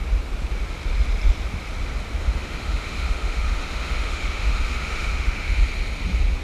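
Wind buffeting the microphone in gusts, over small waves washing onto a sandy, pebbly beach.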